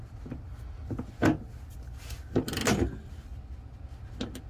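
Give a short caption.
Hand work on a truck's oil-pan drain adapter: rubbing and handling of the parts with scattered sharp clicks and knocks over a steady low hum.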